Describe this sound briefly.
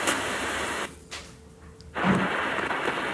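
Sony radio's speaker hissing with static between stations as interference from a nearby plasma globe makes it switch channels.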